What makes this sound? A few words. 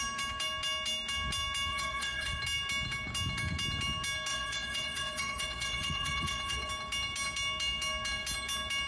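crossing bell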